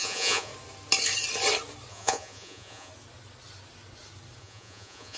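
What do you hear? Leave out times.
A steel slotted spoon stirring and scraping boiled chickpeas and dry spices around the inside of a metal pressure cooker pot: irregular scraping and clinking strokes.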